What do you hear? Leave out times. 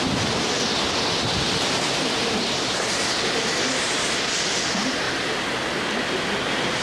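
Hurricane wind rushing steadily.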